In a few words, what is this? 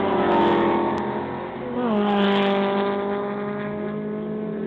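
race car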